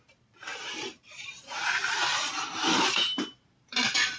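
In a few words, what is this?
pan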